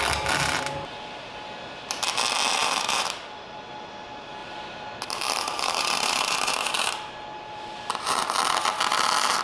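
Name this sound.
welder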